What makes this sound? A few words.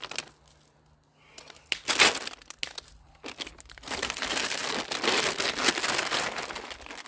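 pouring birdseed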